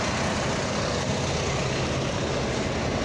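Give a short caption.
Diesel bus engines idling at a bus terminus: a loud, steady low hum with traffic noise.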